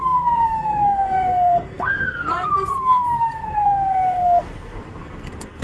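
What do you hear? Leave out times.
Ambulance siren sounded in short manual sweeps, heard from inside the cab.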